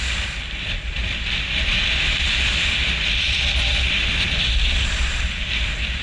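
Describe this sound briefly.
Skis hissing and scraping over packed snow, with wind rumbling on a helmet-mounted GoPro's microphone.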